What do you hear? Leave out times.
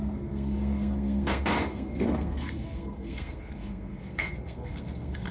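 Metal tools and small engine parts clinking and knocking on a workbench.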